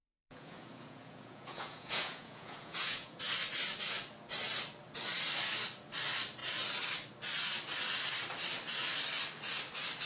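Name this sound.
spray can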